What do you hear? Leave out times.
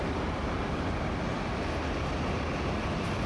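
Grand Central High Speed Train pulling out, a steady diesel drone and wheel rumble as the coaches pass.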